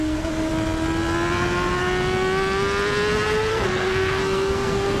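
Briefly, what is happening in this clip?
BMW S1000RR's inline-four engine running at high revs under way, its note sagging and climbing again a few times as the throttle eases and opens, with sudden pitch steps at a few gear changes, over constant wind noise.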